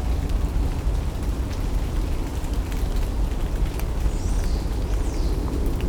Morasko Nature Reserve - small dam
morning ambience in the forest on a damp autumn morning. water drops falling off the leaves into dried, muddy stream. (roland r-07)
wielkopolskie, Polska, September 2019